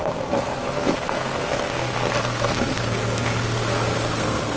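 Car engine idling with a steady low hum, under an even hiss, with a few light clicks in the first second and a half.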